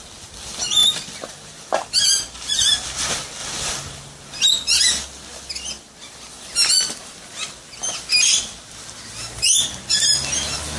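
Nylon fabric of a pop-up shower tent rustling and swishing in short bursts every second or two as it is twisted and folded down, with a few light clicks from its frame hoops.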